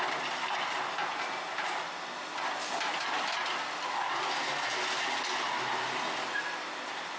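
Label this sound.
machinery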